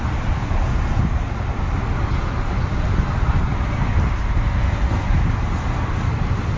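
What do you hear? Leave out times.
Steady, rumbling wind noise buffeting the microphone.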